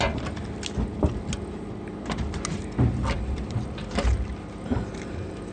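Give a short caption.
Scattered light clicks and small metallic taps from handling a dismantled camcorder's metal chassis and screws, over a steady faint hum.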